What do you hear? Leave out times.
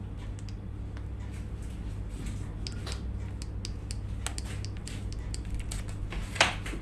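Scattered light clicks and taps of metal scissors and a flower nail being handled while buttercream roses are lifted off the nail onto a cake, over a steady low hum.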